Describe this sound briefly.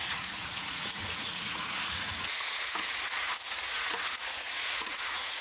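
Raw chicken pieces sizzling loudly in hot oil on a cast-iron pot-lid griddle, with a wooden spatula scraping and knocking as they are stirred.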